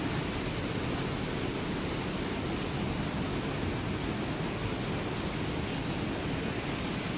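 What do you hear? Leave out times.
Churning wake of a Nimitz-class aircraft carrier under way at speed: a loud, steady rush of foaming water stirred up by the ship's propellers.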